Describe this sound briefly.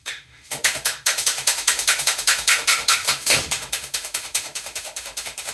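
A deck of tarot cards being shuffled by hand, the cards dropping from one hand to the other in rapid runs of soft clicks.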